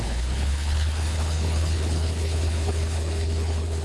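Single-engine propeller airplane's engine and propeller heard from inside the cockpit, a loud steady low drone that settles about a quarter second in and holds at high power during the runway roll.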